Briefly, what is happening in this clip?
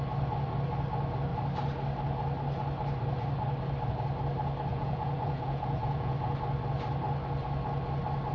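Steady mechanical hum of the nanofiltration rig's feed pump keeping about 9.4 to 10 bar on the membrane module, with a few faint ticks along the way.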